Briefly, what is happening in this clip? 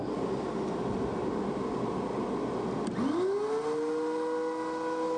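Steady rushing workshop machine noise.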